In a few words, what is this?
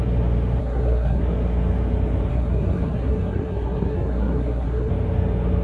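elevator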